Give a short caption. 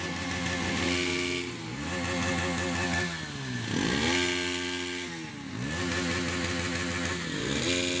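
Single-cylinder sport motorcycle engine revved hard while standing still.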